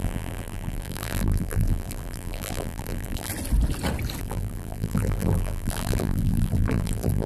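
Wind buffeting the microphone over a low rumble on a small outrigger boat at sea, with scattered knocks and rustles as a fisherman hauls in a handline hand over hand. A single low thump stands out about three and a half seconds in.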